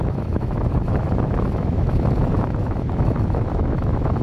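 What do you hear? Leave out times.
Steady rush of wind across the microphone of an RC plane's onboard camera as the plane glides with its motor throttled to zero.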